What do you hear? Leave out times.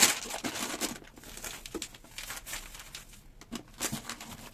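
Plastic food packaging (pasta and bulgur packets, a clear plastic bag) crinkling and rustling in irregular bursts as it is handled and laid into a drawer, with occasional knocks.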